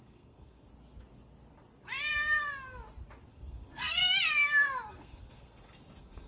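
Domestic cat meowing twice, two long drawn-out calls that rise and fall in pitch, the second louder.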